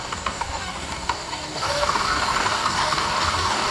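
Ryobi cordless drill running, boring out a plastic nose-gear mount. Its motor pitch steps up and the sound grows louder about two seconds in, with fast ticking from the bit in the plastic.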